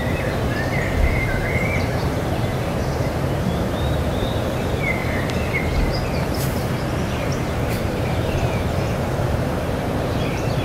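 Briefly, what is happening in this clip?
Birds chirping on and off, in short rising and falling calls, over a steady low hiss of background noise.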